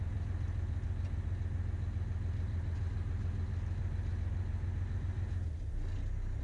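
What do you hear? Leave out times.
Heavy truck's diesel engine running under load as it drives, heard from inside the cab as a steady low rumble.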